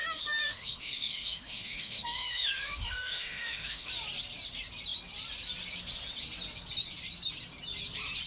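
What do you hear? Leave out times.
A large flock of lovebirds chattering and chirping all at once, a dense, unbroken high-pitched twittering.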